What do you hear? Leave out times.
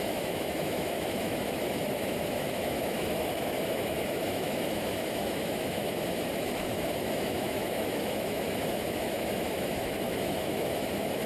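Steady rushing of river water flowing over shallow rapids.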